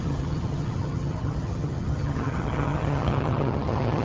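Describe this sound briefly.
Steady rushing of breaking surf washing up the beach, with wind rumbling on the microphone.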